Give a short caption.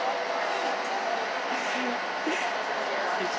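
A harbor cruise boat's engine running steadily, a constant hum with water and hull noise.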